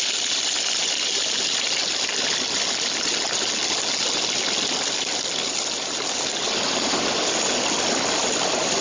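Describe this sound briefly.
Stream water running steadily, an even rushing noise.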